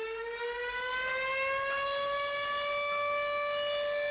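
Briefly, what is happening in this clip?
Fire station siren winding up.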